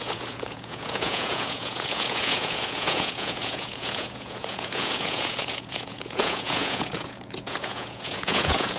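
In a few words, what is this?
dry leaves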